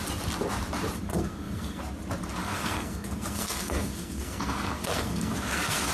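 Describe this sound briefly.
Cardboard guitar shipping box and plastic packing handled during unboxing: scattered knocks and bumps with short scraping, rustling swishes.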